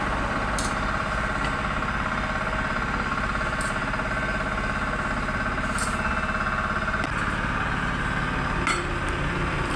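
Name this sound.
knife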